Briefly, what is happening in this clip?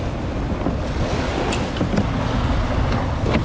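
Wind noise on the microphone over small waves washing up on a sandy beach.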